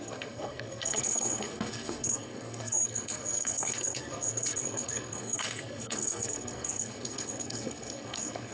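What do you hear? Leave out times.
Two ferrets play-fighting on a bath mat and tile floor: scuffling with many sharp clicks, and a thin high squeak that comes and goes.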